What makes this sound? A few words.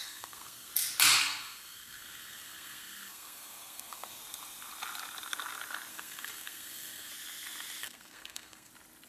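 soda pouring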